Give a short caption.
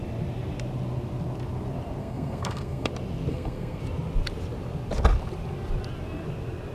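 Steady low hum and water noise of a fishing boat on open water, with scattered clicks and knocks of a rod, reel and feet on the boat deck as a fish is reeled in and swung aboard.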